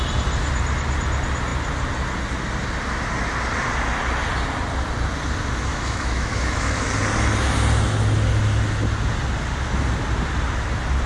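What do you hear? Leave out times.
Traffic noise heard from a car crawling in slow city traffic: a steady low rumble with a hiss of surrounding vehicles.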